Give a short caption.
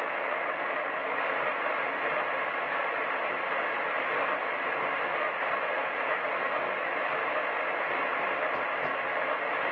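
Steady hiss from a medium-wave (AM) radio receiver, cut off sharply at the top like a narrow radio channel, with no programme audible.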